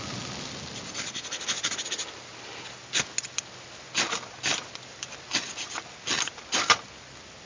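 Soft rustling of dry tinder, then about six quick, sharp scraping strikes of a fire starter over some four seconds as it is struck into the tinder bundle to light a fire.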